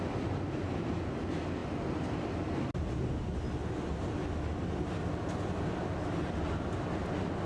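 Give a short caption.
New York subway Q train running across the Manhattan Bridge, heard from inside the car: a loud, steady rumble of wheels on the rails.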